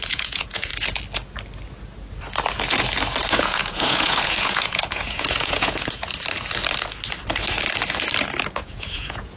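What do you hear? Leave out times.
Hands handling photocards and clear plastic packaging.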